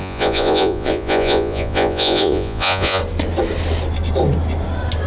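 Quick metallic clicking and clinking of a 10 mm spanner working the bolts that clamp a planer-thicknesser blade in its cutter block, with the metal retaining bar handled after. A low steady hum comes in about two and a half seconds in.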